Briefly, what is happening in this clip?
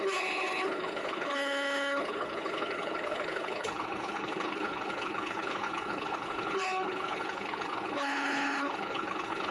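Class 37 diesel locomotive sound file played from a LokSound 5 decoder through a series of small DCC model-railway speakers.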